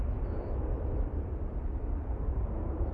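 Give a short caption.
Boeing 737-800's CFM56 jet engines.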